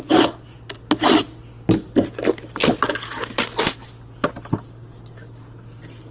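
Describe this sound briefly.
Hands handling trading-card packaging on a tabletop, a cardboard box and the metal tin inside it.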